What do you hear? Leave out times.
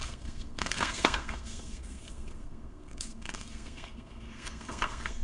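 Glossy magazine pages turned by hand: a few faint page flips, rustling and crinkling.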